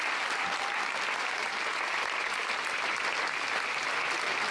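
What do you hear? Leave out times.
A large opera-house audience applauding, the dense clapping holding steady throughout.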